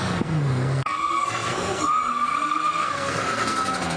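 An R33 Skyline GT-R's engine note falling as it comes off the throttle. Then tyres squealing in a high, steady screech for about two seconds as a car slides sideways, with an engine note dropping in pitch near the end.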